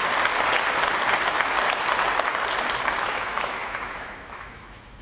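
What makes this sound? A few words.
audience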